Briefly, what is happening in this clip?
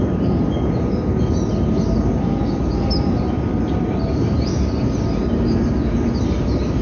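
Outdoor ambience: a steady low rumble with a thin steady tone, and small birds chirping faintly and intermittently.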